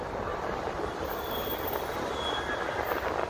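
Steady downtown city noise: an even wash of distant traffic with no single event standing out.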